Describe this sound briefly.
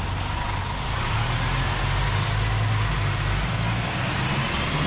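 Double-decker sightseeing bus driving past close by.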